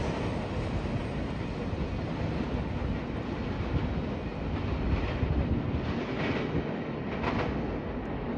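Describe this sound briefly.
Freight train cars rolling away on the rails.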